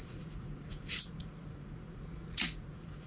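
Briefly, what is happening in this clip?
Printed cardboard board-game scenery pieces handled and slid over one another: irregular scraping and rustling, with a few sharp clicks as the edges tap together.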